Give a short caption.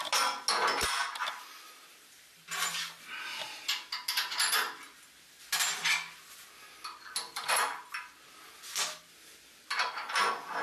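Steel bolts, nuts and washers clinking against each other and against the steel frame of a hydraulic press as bolts are fitted by hand, in several separate bursts of clinks with pauses between.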